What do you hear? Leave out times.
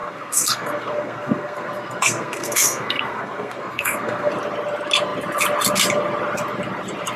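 Close-up eating of king crab legs: wet chewing and squishing with many short sharp clicks and smacks as the meat is eaten and picked from the shell by hand and with a fork.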